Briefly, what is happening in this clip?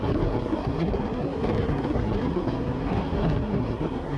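Wind rushing over the microphone of a motorcycle being ridden at road speed, with a steady engine drone underneath.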